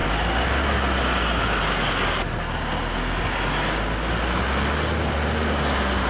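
Construction-vehicle engine noise: a steady, low diesel-type rumble with a hiss above it, standing in for the toy bulldozer at work.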